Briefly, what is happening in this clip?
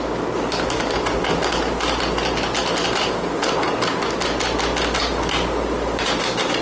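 Light, irregular clicks and crinkles of a small plastic sachet being handled and tapped to empty slime powder into a plastic pot.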